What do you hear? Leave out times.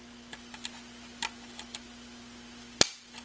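Diagonal cutters snipping away the plastic ring around an antenna hole in a router case, each bite ending in a sharp snap as a piece breaks off.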